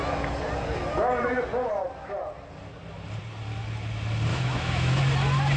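Pulling tractor's diesel engine running at a steady low note that comes in about halfway, steps up slightly in pitch and grows louder. Before it, a man's voice over the public address.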